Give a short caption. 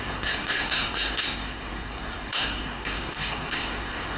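Painting tool stroking paint onto a canvas on an easel: short, scratchy strokes in quick runs of four to six.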